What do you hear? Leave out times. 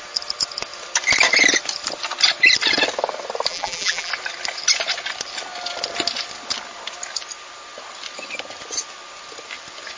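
Handling noise of ceiling fan parts being assembled by hand: irregular clicks, taps and scraping of small metal and plastic parts such as the downrod, collar and pins, with a faint steady high hum underneath.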